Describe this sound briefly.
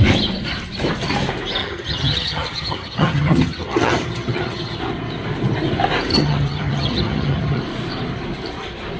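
A group of dogs playing together, with barking here and there.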